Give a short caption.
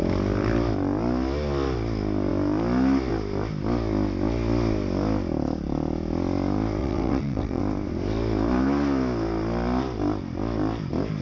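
Enduro motorcycle engine heard from on board the bike, revving hard with its pitch climbing and falling again and again under acceleration.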